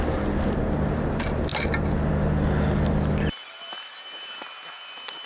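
Footsteps and rustling through brush, with a few sharp snaps, over a steady low hum. About three and a half seconds in it all stops abruptly, leaving near quiet with a few faint clicks.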